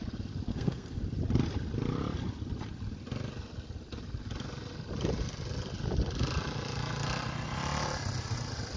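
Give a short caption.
Dual-sport motorcycle engine running at low speed and being revved in blips over rough dirt.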